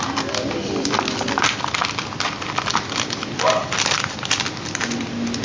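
Clear plastic wrapping crinkling and crackling as fingers peel it off a lighter, in an irregular run of sharp crackles, the loudest about one and a half seconds in.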